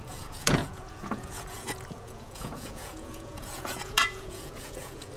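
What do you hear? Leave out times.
Cleavers slicing raw pork liver on wooden chopping boards: a steady run of irregular knocks as the blades strike the wood.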